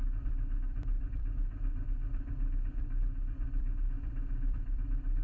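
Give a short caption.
Peugeot 106 rally car's engine idling steadily, heard from inside the stripped cabin.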